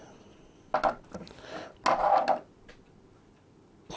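Handling noise of a radio programming cable and its plastic plug being fiddled with by hand: a sharp knock about a second in, then a louder, longer rubbing clatter about two seconds in.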